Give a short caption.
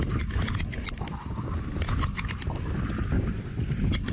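Mountain bike riding fast over a dirt trail: wind buffeting the microphone and tyres rolling over packed dirt, with frequent sharp rattles and clicks from the bike over bumps.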